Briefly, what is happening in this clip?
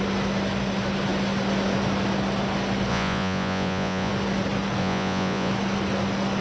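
ERSA Versaflow 40/50 selective soldering system running: a steady, even rush of machine and air noise with a low steady hum.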